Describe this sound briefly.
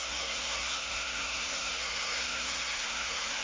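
Steam traction engine hissing steadily.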